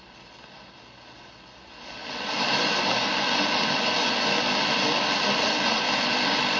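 Hiss and static of band noise from an AM communications receiver's loudspeaker with the station it is tuned to off the air: the transmitter's carrier has been dropped, so the noise comes up about one and a half seconds in and holds steady. It cuts off suddenly at the end as the carrier returns and quiets the receiver.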